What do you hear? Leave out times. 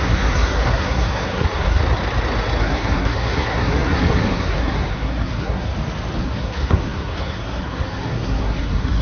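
Steady rumble of heavy road vehicles, trucks among them, running on a ferry quay.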